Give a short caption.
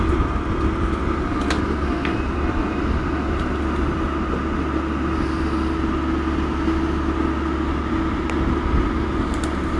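Komatsu PC130-8 excavator working, its diesel engine and hydraulics running steadily with a constant hum and whine as the bucket digs and lifts out of a watercourse.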